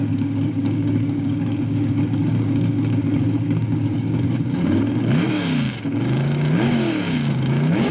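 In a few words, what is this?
jeep engine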